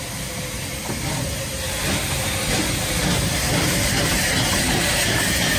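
Bulleid West Country class three-cylinder steam locomotive 34092 City of Wells getting under way, with steady steam hiss from its open cylinder drain cocks. From about one and a half seconds in, regular exhaust chuffs come in at roughly two to three a second and grow louder.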